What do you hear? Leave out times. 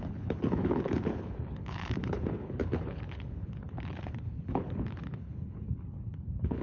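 Fireworks going off in a continuous barrage of booms, sharp pops and crackling bursts, over a constant low rumble.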